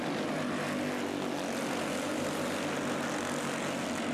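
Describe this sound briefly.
Several quarter midget race cars' small single-cylinder Honda GX160 engines running at racing speed together, a loud steady buzzing drone.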